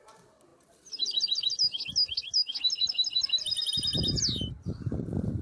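A canary singing a run of varied chirps that ends in fast, even trills. About three and a half seconds in, a low fluttering noise joins it.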